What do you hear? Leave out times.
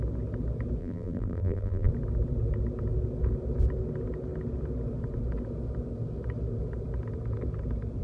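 Steady low rumble of a car driving on city streets, heard from inside the cabin.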